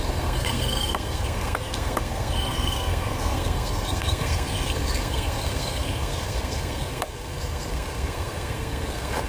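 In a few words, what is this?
songbird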